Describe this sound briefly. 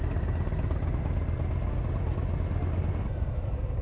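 Harley-Davidson V-twin motorcycles ridden slowly in a group, their engines giving a steady deep low rumble, heard from a camera on one of the bikes.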